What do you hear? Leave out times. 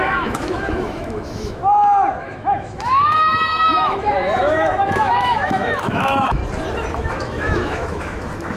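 Players and teammates shouting and yelling over one another during a live play on a baseball field.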